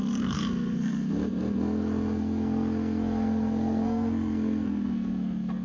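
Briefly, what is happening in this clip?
ATV engines running steadily near idle, with a few brief revs, while voices talk faintly in the background.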